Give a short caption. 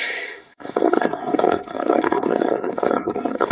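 Kittens mewing in short squeaky calls.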